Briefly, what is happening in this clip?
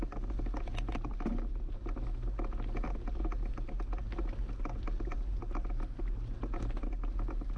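Mountain bike rolling along a gravel track: steady tyre noise on loose stones with frequent small clicks and rattles, under a constant low wind rumble on the microphone.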